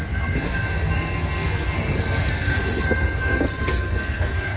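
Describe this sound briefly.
Amtrak Superliner bilevel passenger cars rolling past close by: a steady rumble of steel wheels on rail with clickety-clack over the rail joints, and a thin steady whine above it.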